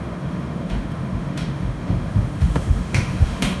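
Scattered faint clicks and light taps as a wire dehydrator tray with a sheet of raw cracker dough is handled and eased into place.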